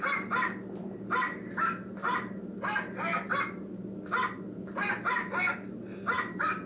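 A girl singing wordlessly in a put-on voice for a dog hand puppet: short sung syllables, about three a second, in phrases broken by brief pauses.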